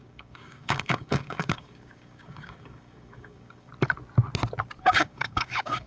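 Seawater splashing and sloshing at the surface as a speared fish is handled at the waterline, in short sharp bursts: a few about a second in, then a busier run from about four seconds on.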